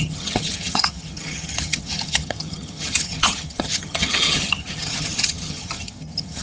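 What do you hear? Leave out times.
Carving knife cutting into a basswood block: irregular small cracks and scrapes as the blade slices the wood and chips break away.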